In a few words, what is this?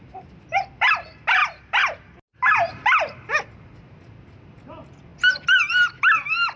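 dog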